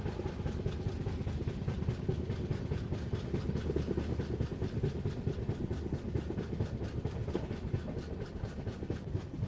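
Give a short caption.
Passenger train running along the track, heard from the coach door: a steady rumble with the wheels clattering over the rails.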